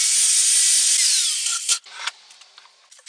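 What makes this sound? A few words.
power tool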